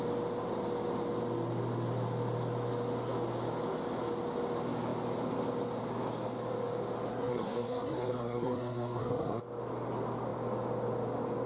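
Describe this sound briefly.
Chiltern Railways Class 168 diesel multiple unit's underfloor diesel engines idling with the train standing at the platform.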